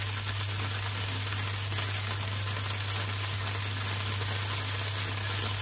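Frozen gyoza frying in sesame oil over high heat in a nonstick pan: a steady sizzle as the last of the steaming water bubbles off. It cuts off abruptly just before the end.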